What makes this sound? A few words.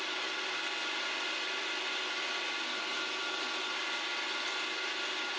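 milling machine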